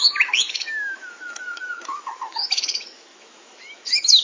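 White-rumped shama (murai batu) singing in a cage: quick chirps, a long falling phrase of whistled notes and a fast trill, then a short lull before loud sweeping notes near the end.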